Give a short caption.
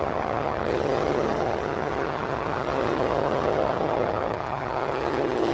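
Heavy lorries and other traffic passing at motorway speed: a continuous rush of tyre and engine noise. As each truck goes by, its hum drops in pitch, and one pass follows another.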